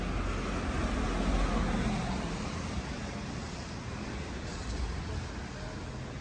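Street traffic: a vehicle passes close by, loudest about one and a half seconds in, with a low rumble that then eases into a steady city hum.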